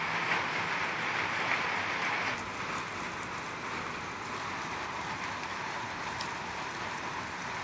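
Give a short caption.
Steady rain falling, with water pouring in streams off the edge of a tarp.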